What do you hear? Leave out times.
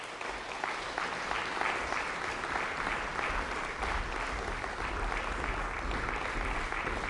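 Audience applauding in a large concert hall.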